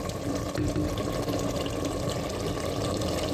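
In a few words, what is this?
stirring pot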